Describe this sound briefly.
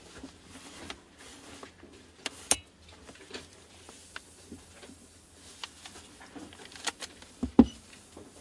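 Nikon AF-S DX NIKKOR 18-55mm VR II kit lens and camera body handled with gloved hands: scattered sharp clicks and soft rubbing from the lens's rings, switches and bayonet mount.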